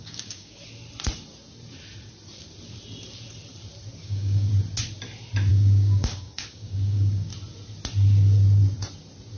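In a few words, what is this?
frying oil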